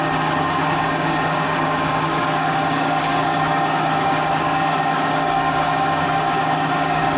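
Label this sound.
lathe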